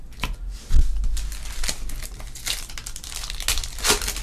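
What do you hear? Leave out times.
Crinkling and tearing of a trading-card pack wrapper being opened by hand.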